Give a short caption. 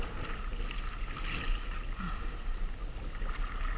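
Water lapping and splashing against the bow of an inflatable packraft as it is paddled across rippled water, over a steady low rumble.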